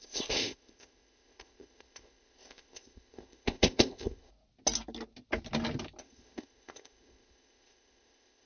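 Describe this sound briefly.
Hand tool scraping and paring beech inside the throat mortise of a wooden plane body.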